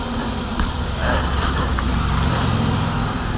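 Car engine running at idle, a steady low rumble, with one sharp click about half a second in.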